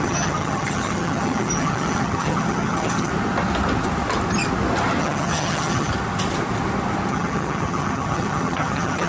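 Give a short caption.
A work boat's engine running steadily under way, with water rushing along the hull and scattered sharp knocks and clatters from gear on deck.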